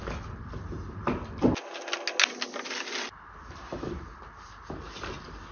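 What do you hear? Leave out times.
Plastic bags and paper gift bags rustling and crinkling as small gifts are handled, with scattered sharp clicks and rattles.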